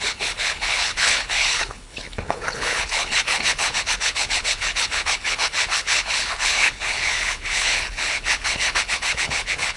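Sandpaper on a sanding block rubbed quickly back and forth over a thin balsa-wood tail fin, about five short scraping strokes a second, with a brief pause about one and a half seconds in; the strokes stop shortly before the end. The fin is being airfoiled, sanded down toward a thin knife edge.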